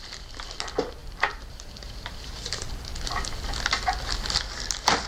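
Light handling noise from the cooler and its packaging: scattered soft clicks and rustling, over a low steady hum.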